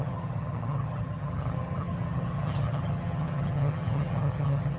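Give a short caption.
Tractor diesel engine running steadily under load while pulling a ridge-forming plastic-mulch laying machine.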